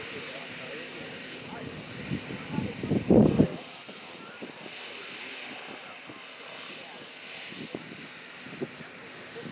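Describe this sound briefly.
Small radio-controlled model airplane's motor and propeller, a steady hum from overhead.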